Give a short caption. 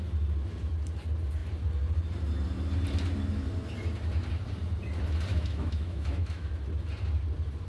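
Cabin noise inside an Iveco Urbanway city bus under way: a steady low rumble from the drivetrain and the road, with a faint tone that rises and falls, and scattered knocks and rattles from the bodywork and fittings.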